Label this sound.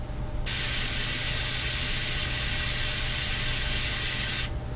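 tweeter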